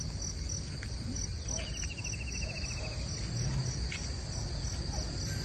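Insects chirping steadily with a high, evenly pulsing note. A lower rattling trill joins about one and a half seconds in and lasts about a second and a half.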